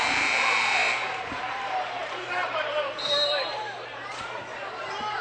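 Referee's whistle: one steady shrill blast lasting about a second and a half, stopping play for a travelling violation, over the murmur of a gym crowd. A brief high squeak follows about three seconds in.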